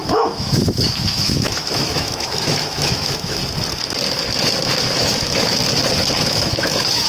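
Wagon cart carrying a plastic pet carrier, rattling as it is pulled, its rubber tyres crunching over dirt and gravel. A steady high buzz runs underneath, and there are a couple of short pitched sounds near the start.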